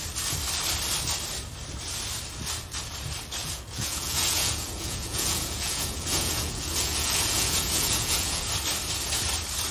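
Hurricane wind blowing with driving rain, buffeting the microphone with a heavy low rumble; the noise surges and eases in gusts.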